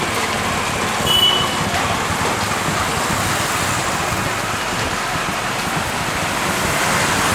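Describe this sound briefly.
Street traffic noise: motor vehicles running and passing.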